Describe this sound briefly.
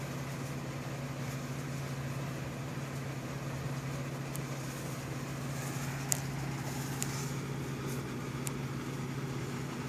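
A steady low mechanical hum with overtones, unchanging throughout, with faint scattered ticks over it.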